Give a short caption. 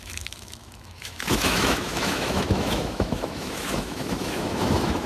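Hands rummaging through a cardboard box full of foam packing peanuts and plastic wrap: steady rustling and crinkling.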